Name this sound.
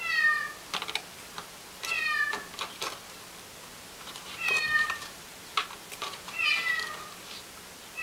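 kitten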